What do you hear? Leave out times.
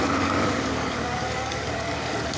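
Lada Niva's engine running as the off-roader crawls through dry grass and brush.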